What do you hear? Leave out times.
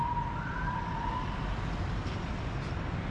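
Road traffic on a wide city avenue, cars passing with a steady low rumble.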